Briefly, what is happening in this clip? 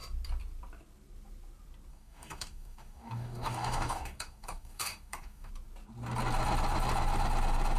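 Sewing machine stitching a seam.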